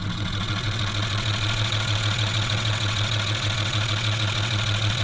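1964 International C1200 pickup's engine idling steadily after a cold start, heard up close in the open engine bay, with a steady mechanical clatter over the low running tone.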